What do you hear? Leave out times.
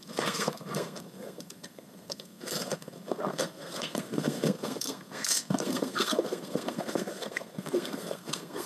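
A cardboard shipping box being opened by hand: packing tape torn and the flaps pulled back, with the cardboard and packing paper crinkling and scraping.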